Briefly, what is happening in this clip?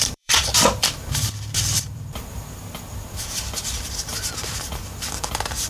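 A cardboard trading-card starter-deck box being opened.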